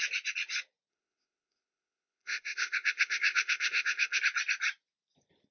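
A small hand file rubbed quickly back and forth along the edge of a small laser-cut MDF part, cleaning up the cut edge. There are two bouts of rapid scratchy strokes, about eight a second: the first stops about a second in, and the second runs from about two and a half seconds to five.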